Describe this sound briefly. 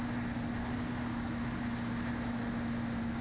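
The S800's 2212 1400KV brushless motor and 8x6 APC propeller running in flight, heard from the onboard camera as a steady hum.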